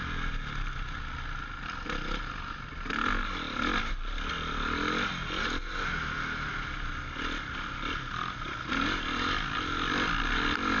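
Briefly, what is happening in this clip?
Motocross bikes on the track, engines revving up and down through the gears as they go round.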